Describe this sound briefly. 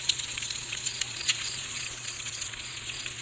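Night camping ambience: crickets chirping in a steady high trill, with a campfire crackling in scattered sharp pops.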